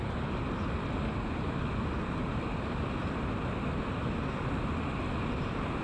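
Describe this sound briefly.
Steady rush of water pouring out of a concrete spillway culvert into the pool below, with wind buffeting the microphone.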